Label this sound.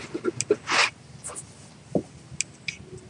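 cat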